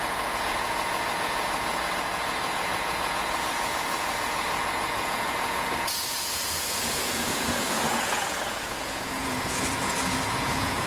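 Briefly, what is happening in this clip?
Diesel railcar pulling into a station and stopping.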